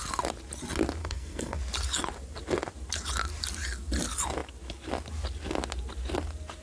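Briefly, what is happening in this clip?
Shards of a fired terracotta clay pot being bitten and chewed: a long run of irregular sharp crunches and cracks, with a few louder snaps.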